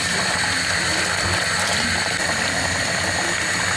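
Thick strawberry conserve boiling in a steel saucepan, bubbling and popping steadily over a constant hiss. It has cooked down thick enough to be ready.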